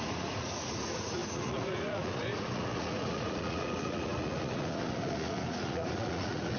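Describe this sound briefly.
A train running at a station platform: a loud, steady rush of rail noise, with crowd voices underneath.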